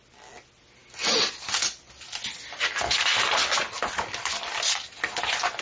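Paper rustling and swishing as a page of a large hardcover picture book is turned and the book handled, starting about a second in and going on in faint patches until near the end.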